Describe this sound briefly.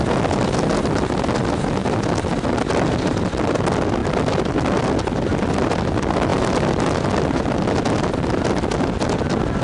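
Steady wind noise on the microphone from a moving vehicle, with the vehicle's running noise underneath.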